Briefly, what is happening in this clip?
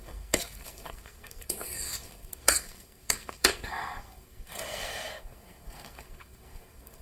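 Close-miked eating of saucy black bean noodles: wet chewing and slurping, with a metal fork clicking and scraping against the plate several times.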